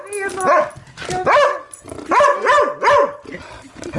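Black-and-tan coonhound barking close up: a string of about six short barks that rise sharply in pitch.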